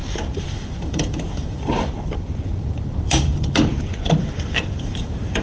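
Hand cutters snipping through the damaged factory plastic shield on a rear shock absorber. A run of sharp snaps and clicks, the two loudest a little over three seconds in, about half a second apart.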